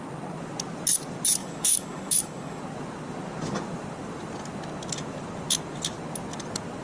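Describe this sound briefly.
Ratchet head of a socket wrench clicking as its square drive is turned by hand: sharp metallic clicks, with a run of four evenly spaced ones.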